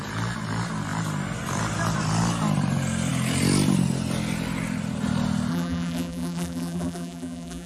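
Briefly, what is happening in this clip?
Small motorbike engine revving hard and being ridden on the throttle, its pitch rising and falling again and again in quick blips.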